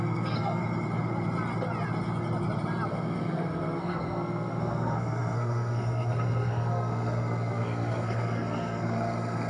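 Komatsu crawler excavator's diesel engine running under load as it digs, a steady low drone that grows a little louder about halfway through.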